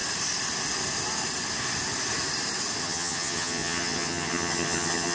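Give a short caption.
Rescue helicopter running on the ground ahead of takeoff: a steady turbine whine over the even rush of the turning rotor.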